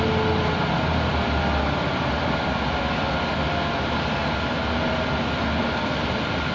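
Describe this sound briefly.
Mercedes-Benz O405G articulated bus heard from inside the passenger cabin.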